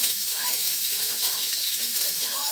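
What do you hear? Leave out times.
Whole garlic cloves frying in hot oil in a pan, sizzling steadily.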